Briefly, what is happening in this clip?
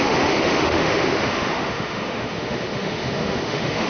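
Rough Lake Superior surf breaking on a gravel-and-rock shore.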